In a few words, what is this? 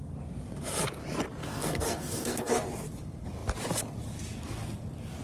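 handling noise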